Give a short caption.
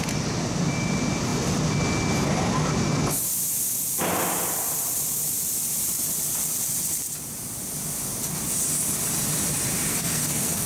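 Laser cutting machine cutting steel sheet.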